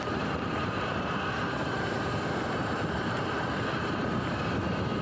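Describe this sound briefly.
Sur-Ron electric dirt bike's drive whining as it rides over grass.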